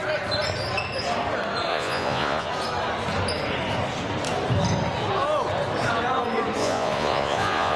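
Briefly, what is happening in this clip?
A handball bouncing repeatedly on a hardwood gym floor during play, with players' voices, echoing in a large hall.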